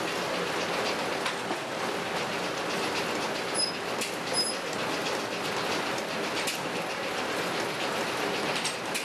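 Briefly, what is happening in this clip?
Circular sawmill running, belt-driven from a traction engine: the blade, drive and log carriage make a loud, steady mechanical clatter.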